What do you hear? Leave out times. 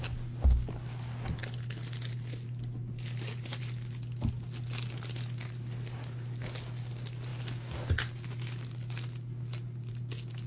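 Trading-card boxes and their packaging being handled on a tabletop.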